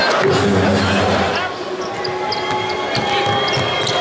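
Basketball arena ambience: crowd noise with a ball bouncing on the hardwood court, dying down over the first two seconds.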